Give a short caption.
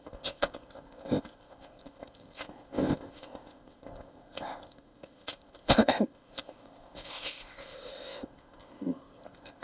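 Close-miked eating of sesame-paste glass noodles: irregular wet slurps and chewing.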